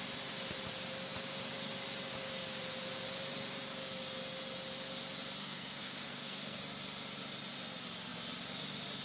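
Wood-Mizer LT28 band sawmill running steadily, its band blade cutting lengthwise through a log.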